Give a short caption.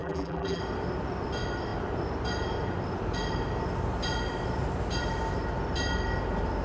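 MBTA commuter rail train pulling into a station and braking.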